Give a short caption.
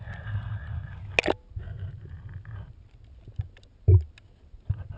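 Water sloshing and gurgling around a waterproof action camera at the waterline as it dips under and comes back up, heard mostly as a dull, uneven low rumble with irregular surges.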